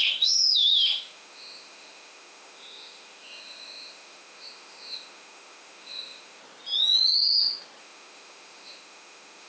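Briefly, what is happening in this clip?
Wild songbirds singing in a forest. Phrases of rapid, high notes come in bursts.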